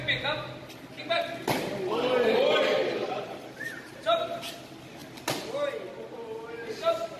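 Two sharp slaps of a bare-legged Muay Thai kick landing on a training partner's gloved guard, about four seconds apart. Men's voices run under them, and a louder burst of voices comes just after the first impact.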